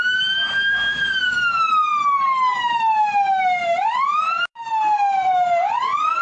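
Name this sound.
siren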